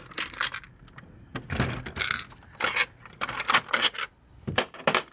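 Metal screws clinking and rattling as they are handled and set down on a table, with plastic clicks from the housing of a Hayward Navigator suction pool cleaner being unscrewed and opened: a run of short, separate clinks.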